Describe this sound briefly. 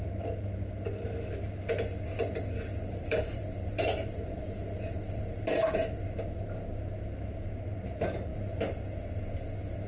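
Gas stove burner running with a steady low rumble. Several sharp metal clinks and knocks of utensils against the iron tawa cut through it as the bhakri is handled.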